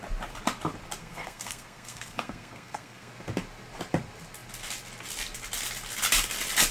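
Hands handling trading-card packaging: a series of scattered taps and clicks as hard plastic card holders and a card box are set down and picked up, then a crinkly rustle of a foil pack wrapper about six seconds in.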